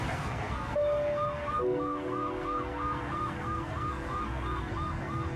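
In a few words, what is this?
siren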